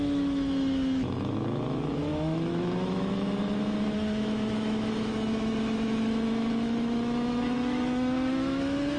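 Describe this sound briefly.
Honda CBR600RR's inline-four engine under the rider, with wind rush, accelerating and cruising.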